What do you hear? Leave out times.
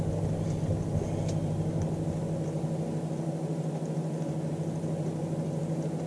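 Microwave oven running steadily, heating a bowl of water off the motorhome's lithium batteries: an even, low electrical hum.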